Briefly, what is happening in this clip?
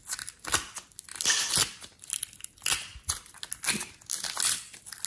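Glossy slime mixed with clay being squeezed, folded and stretched by hand, giving sticky crackles and pops.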